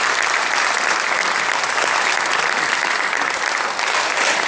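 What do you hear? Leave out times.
Audience applauding steadily.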